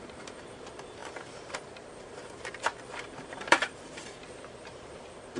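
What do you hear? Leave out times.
Plastic clicks and snaps as the laptop's plastic bottom access panel is unclipped and lifted off by hand: about half a dozen short, sharp clicks scattered over a low steady hiss.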